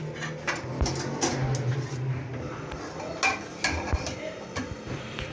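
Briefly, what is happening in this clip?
A metal spoon scraping and knocking against a wok and an aluminium pressure cooker as fried masala is scraped into boiled daal and stirred in.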